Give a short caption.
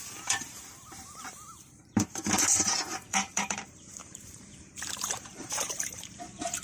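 Metal bucket clanking and its handle clinking as it is dipped into muddy drain water and filled. There are sharp knocks now and then.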